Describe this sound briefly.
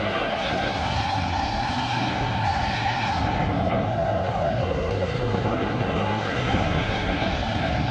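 Custom-built quadcopter's electric motors and propellers whining, the pitch rising and falling constantly with throttle, picked up by the camera on the quad itself, over a steady rush of prop wash and wind.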